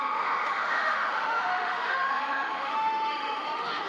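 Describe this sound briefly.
A school audience cheering and screaming, many high young voices overlapping.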